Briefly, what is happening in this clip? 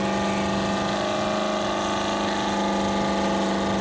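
Trophy truck's race engine held at high, steady revs with its wheels spinning in deep sand, the truck stuck.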